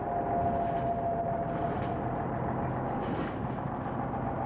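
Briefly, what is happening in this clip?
DAF 2800 truck's diesel engine running steadily at low speed as it hauls a heavy low-loader trailer past.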